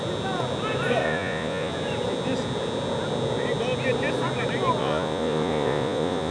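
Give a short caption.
Indistinct voices of players and spectators around a softball field, with several louder shouts and calls coming in clusters.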